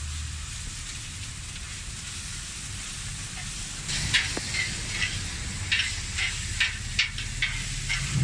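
A knife chopping and scraping meat on a flat steel griddle, a quick run of sharp knocks from about halfway through, with meat sizzling and a low rumble of traffic underneath. Near the end a short low hum briefly rises over it, the loudest sound.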